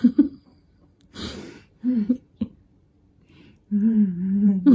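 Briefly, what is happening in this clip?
A girl's short vocal sounds and a breath.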